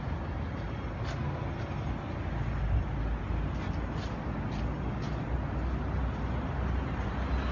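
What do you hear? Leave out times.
Steady low rumble of engines and road traffic.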